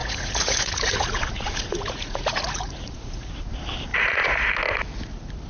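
Small largemouth bass splashing at the pond's surface as it is swung out of the water on the line, followed by rustling and scraping as it is handled. A louder rushing burst comes about three and a half seconds in.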